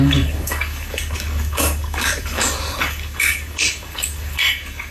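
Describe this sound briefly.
Close, wet mouth sounds of people eating tteokbokki: chewing and smacking, with scattered sharp clicks over a steady low hum.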